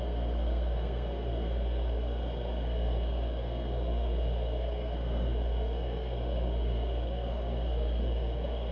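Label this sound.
machine hum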